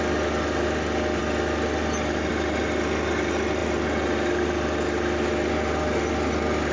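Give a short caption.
John Deere compact tractor's diesel engine running steadily under load while pulling a rotary hay rake at low speed.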